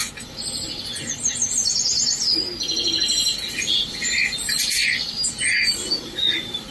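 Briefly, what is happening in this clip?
Small birds chirping and trilling, played back through a television's speakers, with many short high notes and quick trills throughout.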